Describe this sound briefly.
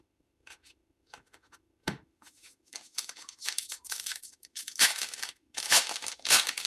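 Foil wrapper of an Upper Deck Series 2 hockey card pack being torn open and crinkled.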